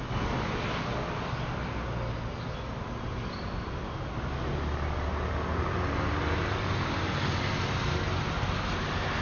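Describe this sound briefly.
Street traffic: a steady low rumble of passing vehicles, with faint voices in the background.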